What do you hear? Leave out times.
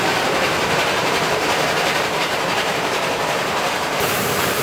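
Class 25NC steam locomotive running, heard from the cab: a steady rush of running noise.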